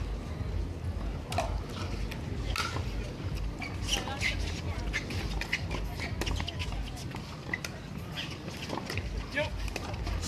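Pickleball paddles striking the plastic ball during a rally: a couple of sharp pops early on, the loudest about two and a half seconds in, then a run of quicker, quieter taps as the players dink at the net, over a low murmur from the crowd.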